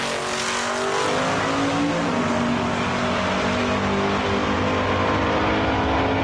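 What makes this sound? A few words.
race car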